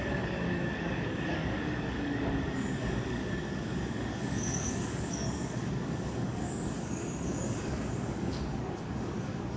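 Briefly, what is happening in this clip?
Interior sound of a Yokohama Municipal Subway 3000R train braking into a station.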